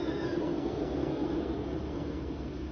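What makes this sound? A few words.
roller coaster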